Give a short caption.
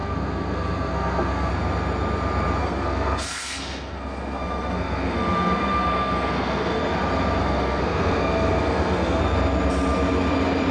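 Two EMD SD40-2 diesel locomotives pulling a freight train.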